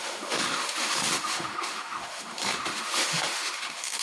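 Black plastic bag crinkling and rustling as hands handle it and pull it open, with a few sharper crackles, about half a second in, midway and near the end.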